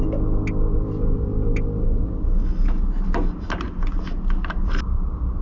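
Eberspacher Airtronic 3 diesel air heater starting up: a low steady hum with a run of sharp clicks, which settle into an even ticking of about three a second near the end.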